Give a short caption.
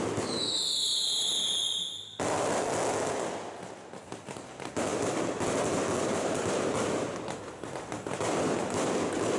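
Firecrackers and fireworks going off in a dense, continuous crackle.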